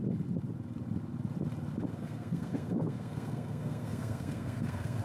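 Off-road utility vehicle's engine running steadily as it drives up a shallow stream, water splashing and churning around its wheels, with wind noise on the microphone. It gets louder near the end as the vehicle comes close.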